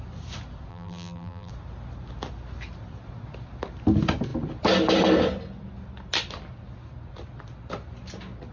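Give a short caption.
A freshly sawn ash slab being pulled off the log and dropped.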